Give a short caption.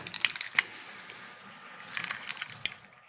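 Scattered light clicks and soft rustles as small communion cups are handled, drunk from and set back into their trays, with a faint room hiss underneath.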